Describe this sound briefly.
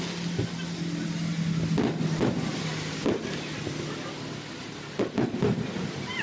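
Aerial fireworks shells bursting in a string of sharp bangs, about a dozen at uneven spacing, several in quick pairs.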